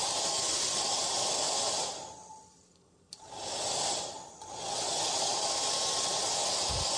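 Hair dryer blowing: a steady rushing hiss with a faint whine. About one and a half seconds in it fades to near silence for about a second, then a click sounds and the air comes back up, dipping once more before running steadily again.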